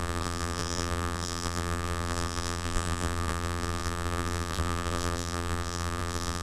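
Potentiometer wiper scraping along its thin-film polymer track as the pot is turned by hand, picked up by a microphone pressed against its body: a string of short, irregular scratchy rasps over a steady hum, with one sharp click about four and a half seconds in. The pot turns stiffly in this direction, and the owner judges it faulty and in need of replacement.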